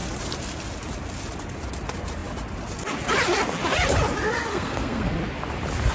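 Tent fabric and thin plastic sheeting rustling and crinkling as they are handled, with a zipper-like scratchy stretch about halfway through.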